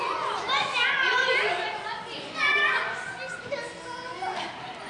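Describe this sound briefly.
Several young children's voices chattering, calling out and squealing over one another as they play, without a break.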